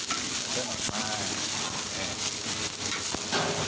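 Soaked rice noodles and scrambled egg sizzling in a hot wok over high heat, with a steady hiss. A metal spatula scrapes and knocks against the wok as they are tossed.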